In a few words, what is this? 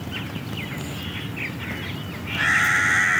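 bird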